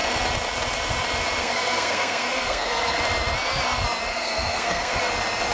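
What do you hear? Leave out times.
Battery-powered electric chainsaw running continuously as it cuts through an ash log, its motor whine wavering a little in pitch under load.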